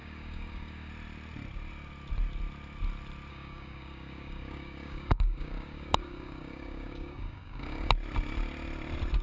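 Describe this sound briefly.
Single-cylinder four-stroke dirt bike engine running under throttle while climbing a rough trail, rising and falling as the rider works the throttle. Repeated knocks and clatter come from the bike bouncing over the ground.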